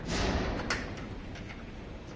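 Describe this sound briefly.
Plastic body panels of an electric scooter being handled and pressed into place by hand: scattered sharp clicks and knocks, with a few brief scraping rustles.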